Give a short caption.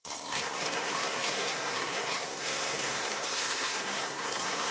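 Needle scaler hammering against the underside of a car's floor pan in the transmission tunnel, knocking off grime that pressure washing left behind.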